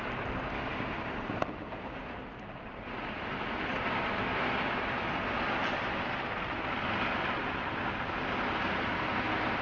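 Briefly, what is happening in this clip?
Steady city traffic noise rising from the streets below.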